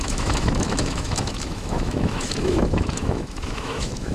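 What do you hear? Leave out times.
Mountain bike descending a dirt trail at speed, heard from a camera on the bike: wind buffeting the microphone over tyre rumble.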